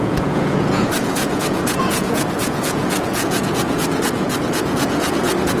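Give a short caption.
Carrot being grated on a hand grater.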